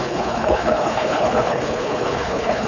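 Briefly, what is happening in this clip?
Handheld gas torch burning with a steady hiss as its flame is passed over wet acrylic paint to take out air bubbles.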